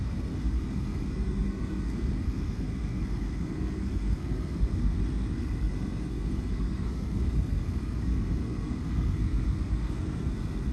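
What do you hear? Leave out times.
Steady low rumble of a Boeing 757-300's Rolls-Royce RB211 turbofan engines running at an even power, with a faint steady high whine over it.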